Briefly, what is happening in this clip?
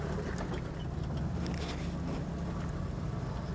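Military jeep's engine running steadily at low speed on a rough off-road track, with short knocks and rattles from the vehicle jolting over the ruts.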